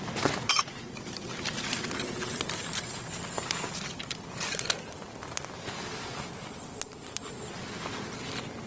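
Small fire of dry grass tinder and fatwood shavings just catching, crackling with a few sharp, spaced-out pops over a faint steady hiss. One louder sharp click comes about half a second in.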